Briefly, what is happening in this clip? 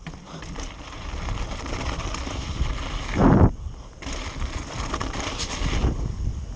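Downhill mountain bike running fast over a gravel and dirt trail, heard from a camera on the rider: a steady rumble of tyres and wind on the microphone with rattles and knocks, broken by several sudden cuts.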